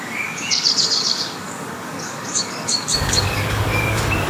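Small birds chirping, with a quick high trill about a second in and short scattered chirps. About three seconds in, a steady low rumble of background noise comes in under the birds.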